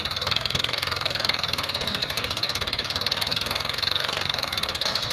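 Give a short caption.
Powertrac tractor's diesel engine running under load as it pulls a loaded trailer through loose sand.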